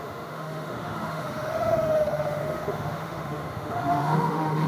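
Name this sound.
motor scooter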